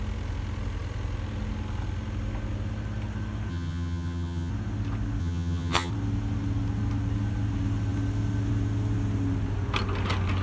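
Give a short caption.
Diesel engines of a Hamm single-drum road roller and a loaded dump truck running steadily with a deep, low drone, with a few sharp clicks and knocks.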